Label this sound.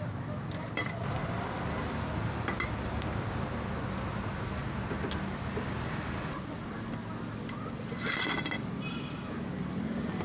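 grilling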